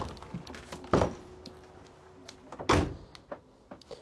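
Three heavy footsteps thudding on the motorhome's entrance step and floor, about a second and a half apart, as someone climbs in through the habitation door.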